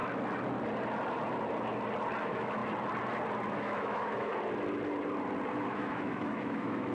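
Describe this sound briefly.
Steady drone of propeller transport aircraft engines during a parachute drop, holding an even pitch.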